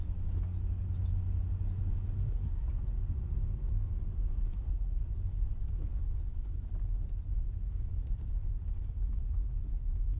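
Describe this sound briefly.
Motorhome engine and drivetrain running with a low, steady rumble, heard inside the cab while the vehicle creeps along at low speed.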